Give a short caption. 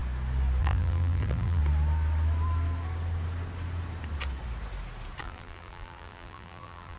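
Steady, high-pitched trilling of an insect chorus that does not let up.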